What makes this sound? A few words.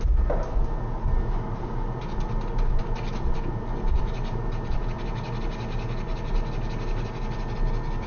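wood lathe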